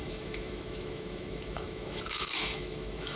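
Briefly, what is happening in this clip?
Close-miked mukbang eating.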